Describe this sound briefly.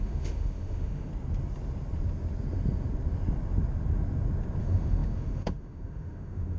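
Car driving: steady road and engine rumble heard from inside the cabin.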